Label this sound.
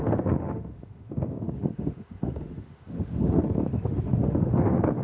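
wind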